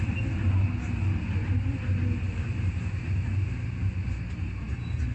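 Tokyo Metro Hibiya Line subway train heard from inside the front car: a steady low rumble of wheels and running gear, with a faint motor whine that slowly falls in pitch.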